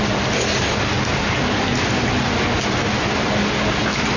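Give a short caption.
Steady rain falling, with a few soft clicks and squishes of fingers mixing rice on a plate.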